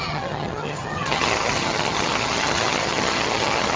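A string of firecrackers going off in a rapid, continuous crackle that sets in about a second in and cuts off suddenly near the end, with crowd voices before it starts.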